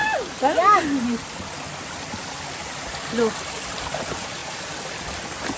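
Shallow mountain stream running over rocks, a steady rush of water. Voices call out over it at the start and again briefly about three seconds in.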